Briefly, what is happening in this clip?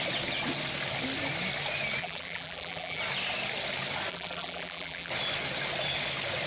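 Flowing water running steadily, like a stream or trickle.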